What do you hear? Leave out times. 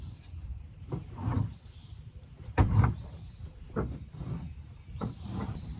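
Chickens clucking and chirping softly, with scattered knocks and bumps.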